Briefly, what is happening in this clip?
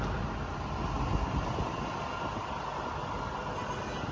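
Steady low rumble of idling heavy diesel engines, fire apparatus at the scene, over general street noise.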